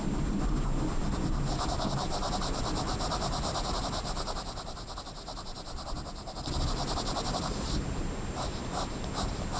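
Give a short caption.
Blue coloured pencil shading back and forth on paper: a soft, scratchy rubbing in long stretches with short pauses between them.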